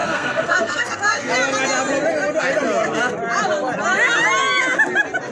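Several people talking over one another at once: a steady babble of indistinct chatter.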